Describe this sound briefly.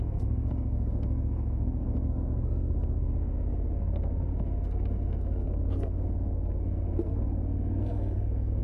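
KTM 1290 Super Adventure's V-twin engine running steadily on a dirt forest track, with a few faint ticks over the drone.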